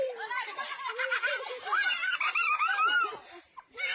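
People laughing hard: quick, high-pitched bursts of giggling and snickering with a few words mixed in. The laughter briefly drops away near the end.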